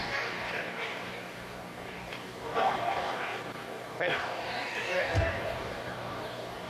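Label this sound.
crowd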